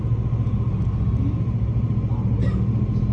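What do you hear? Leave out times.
Steady low hum with faint, scattered ticks over it.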